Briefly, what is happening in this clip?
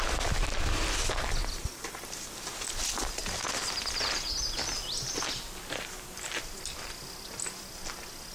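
Hikers' footsteps on a dirt mountain trail, irregular steps and scuffs.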